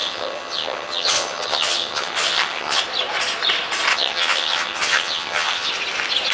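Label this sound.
bird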